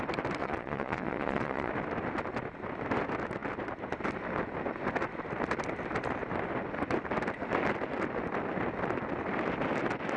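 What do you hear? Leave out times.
Steady wind noise buffeting the microphone of a bicycle racing at speed.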